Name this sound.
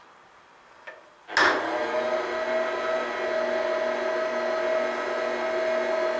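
power feed motor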